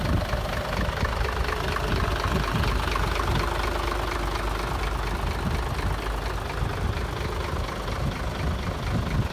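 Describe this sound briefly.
A removal truck's engine idling steadily.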